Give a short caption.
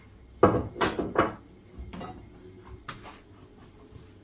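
A wooden spoon knocking and scraping against a clear mixing bowl as dough is scraped out onto a worktop.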